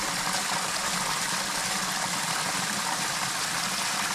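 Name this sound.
waterfall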